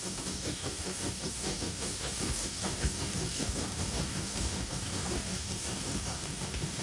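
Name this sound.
steam locomotive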